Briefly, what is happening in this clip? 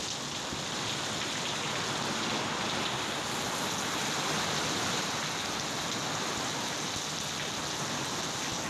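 Heavy rain falling steadily onto wet concrete ground, a dense, even hiss of drops with no breaks.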